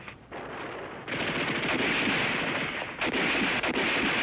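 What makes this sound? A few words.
machine gun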